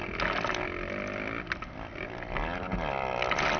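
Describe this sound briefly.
Motocross bike engine under hard acceleration, its pitch rising and falling as the rider works the throttle and gears, dropping back several times when he shuts off. Sharp knocks and clatter from the bike over the rough track come through now and then.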